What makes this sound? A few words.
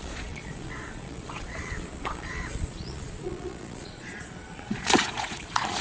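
water splash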